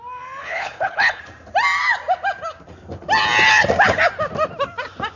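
A woman shrieking and laughing in short repeated bursts while riding down a long metal slide, with the loudest, longest shriek about three and a half seconds in.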